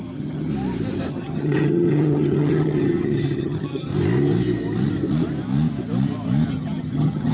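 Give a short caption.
Car engines revved over and over at a standstill.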